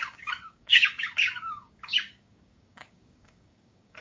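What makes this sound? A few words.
budgerigar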